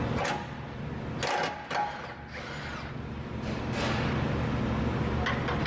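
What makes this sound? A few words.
ratchet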